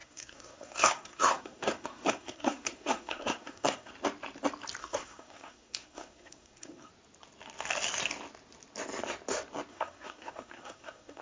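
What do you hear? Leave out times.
Crunching and chewing of crispy fried chicken drumsticks: dense crackling from the crisp breading between bites, with a few louder bursts of crunching.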